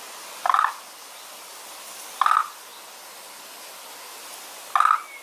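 A frog calling from a garden pond: three short rattling croaks, each a quick run of a few pulses, spaced about two seconds apart.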